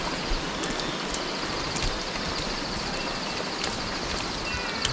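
Steady hiss of rushing water along the trail to a waterfall, with a thin high-pitched buzz running above it and a few faint ticks.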